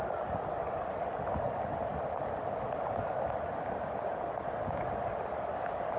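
Heavy rain falling steadily onto a flooded street, a constant hiss of drops on standing water with scattered sharp ticks of drops landing close by.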